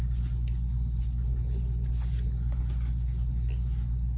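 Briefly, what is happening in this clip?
A steady low hum of room background noise, with faint, brief rustles of clothing being folded and put aside.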